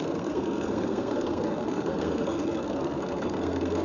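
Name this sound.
sewing machine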